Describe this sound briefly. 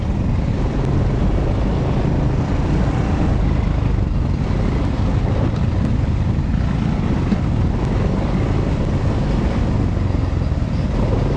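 ATV (quad bike) engine running steadily while riding a rough dirt trail, heard from the rider's seat as a continuous low rumble.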